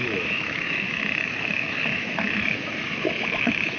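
A chorus of frogs calling steadily from the flooded field, a continuous high-pitched trilling hum, with a few faint clicks.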